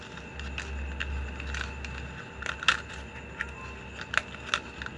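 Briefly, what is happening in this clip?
Flat plastic strips being woven by hand: irregular sharp clicks and crinkles as the strips are bent, tucked and pulled through the weave, over a faint steady hum.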